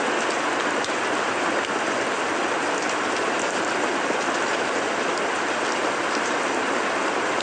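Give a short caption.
Steady rain falling on paving and grass, a dense, even hiss of drops.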